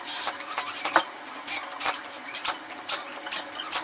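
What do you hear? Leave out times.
A screw being driven into a wall with a cordless drill, biting in with irregular bursts of scraping and grinding.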